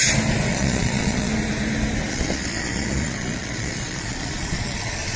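Heavy truck's diesel engine running steadily at low speed, slowly fading a little, with one short, loud hiss about a third of half a second in.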